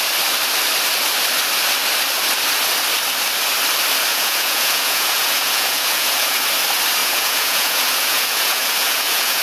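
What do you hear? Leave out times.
Small waterfall pouring onto rocks: a steady, even rush of falling and splashing water.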